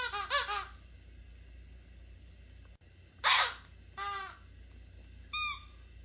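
Rubber squeaky toy squeaking as a puppy bites and chews it: a quick run of three squeaks near the start, then four single squeaks about a second apart from about three seconds in, over a low steady hum.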